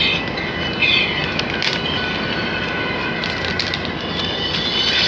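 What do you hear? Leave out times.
A thin plastic bag crinkling and rustling in crackly bursts as food is shaken out of it onto a plate, over a steady loud rushing noise.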